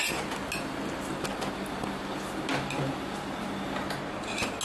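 Metal spoon clinking and scraping against a steel pot of soaked basmati rice, a handful of short, scattered clinks over a steady low background.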